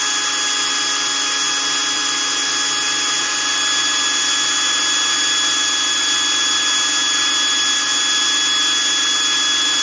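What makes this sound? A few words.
cordless drill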